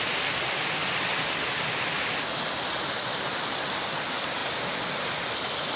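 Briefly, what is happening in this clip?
Shallow, rocky stream running over stones.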